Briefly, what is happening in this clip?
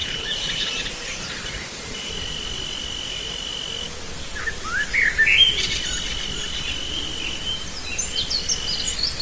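Night chorus of insects and birds: a steady high insect trill that stops and starts, with many short chirping bird calls scattered over it and a low steady hum underneath.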